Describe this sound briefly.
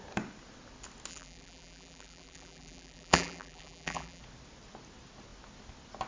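Scattered small clicks and scrapes of a tool picking shattered back glass off an iPhone 13 after the adhesive has been heated.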